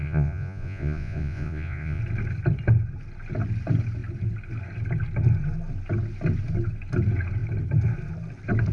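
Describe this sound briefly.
Single scull under way: a steady rush of water along the hull and wind on the microphone.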